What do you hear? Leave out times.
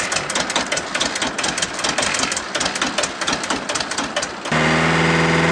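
Compact tractor's diesel engine running roughly with a knocking beat.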